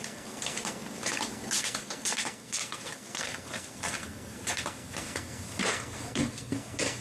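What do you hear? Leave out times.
Footsteps on wooden stairs.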